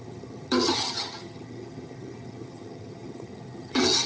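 A kitchen utensil clattering once against metal cookware about a second in, ringing off briefly, with a second sharp clink at the very end, over a steady low hum.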